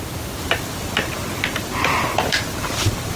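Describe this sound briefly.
Plastic button clicks of a TV remote control pressed over and over at an uneven pace, about fifteen quiet clicks in all, while skipping forward through a video.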